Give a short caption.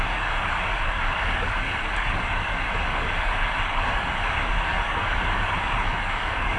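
Steady running noise of a moving passenger train, heard from inside the carriage.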